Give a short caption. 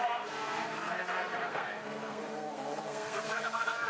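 Several autocross cars' engines revving on a dirt track, their pitch rising and falling as they accelerate and lift off, with crowd voices mixed in.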